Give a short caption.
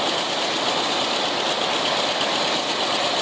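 John Deere 70's two-cylinder engine running steadily under load as it pulls a haybine, mixed with the clatter of the International 990 haybine's cutterbar and reel. It is loud and even, heard from the open operator's seat.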